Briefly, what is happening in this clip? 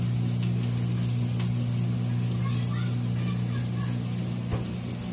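A steady low mechanical hum from a running kitchen appliance, with a faint hiss of burgers frying on a griddle. A few soft taps and pats come as raw ground pork is pressed into a patty by hand.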